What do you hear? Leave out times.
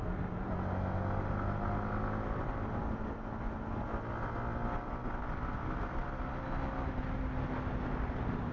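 Yamaha MT-15's 155 cc single-cylinder engine running through its stock exhaust while riding.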